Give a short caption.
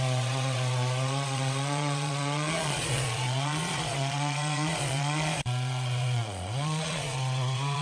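Two-stroke chainsaw running at full throttle as it cuts into a large log, its engine pitch sagging briefly a few times as the chain bites harder under load.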